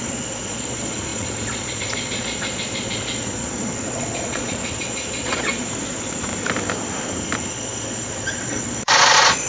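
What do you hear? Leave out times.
Insects buzzing steadily at a high pitch in the background.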